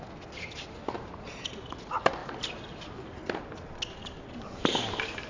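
Tennis rally on a hard court: sharp pops of racquets striking the ball about every second and a quarter, with fainter ball bounces between.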